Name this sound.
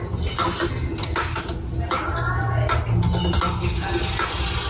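clock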